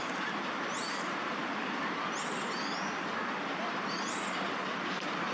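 Steady hum of city traffic with a bird's high, arching call repeated in pairs about every second and a half, and a single sharp click near the end.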